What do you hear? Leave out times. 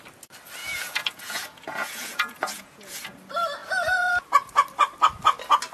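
Chickens cackling.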